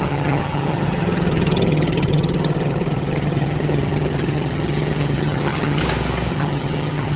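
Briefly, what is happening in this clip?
Kobelco excavator's diesel engine running steadily as it digs canal mud.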